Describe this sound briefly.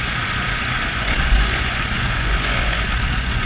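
Husqvarna two-stroke enduro dirt bike running under way on a dirt trail, heard from a helmet camera with heavy wind buffeting.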